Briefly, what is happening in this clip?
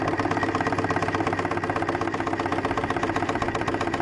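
3-inch scale Case steam traction engine running as it is driven along, a steady, rapid mechanical beat.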